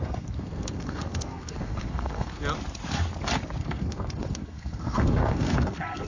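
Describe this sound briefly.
Strong wind buffeting the microphone, with water splashing as a thrashing muskie is netted beside the boat.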